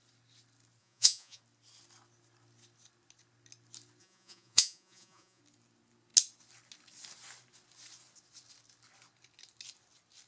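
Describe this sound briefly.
Plastic side-release buckle on an Arc'teryx Maka 2 waist pack's strap clicking as it is snapped together and pulled apart: four sharp, spaced-out clicks, with nylon webbing and pack fabric rustling between them.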